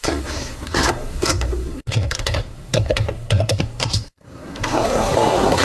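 Irregular key clicks and clacks, as from typing on a Commodore 64 keyboard, twice cut off abruptly. Near the end they give way to a steady whir, as the Commodore 1541 floppy disk drive runs.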